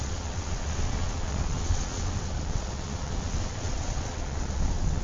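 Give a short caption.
Wind buffeting a handheld camera's microphone: a steady rushing hiss with uneven low gusts.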